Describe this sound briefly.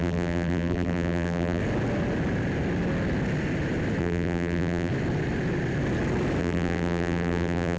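Go-kart engine running hard and loud, heard close up from the kart itself, its note holding steady through the lap with small rises and falls as the kart corners.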